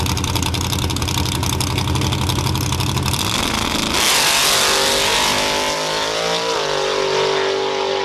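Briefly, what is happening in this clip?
Chevrolet S10 drag truck's engine idling with a heavy low rumble.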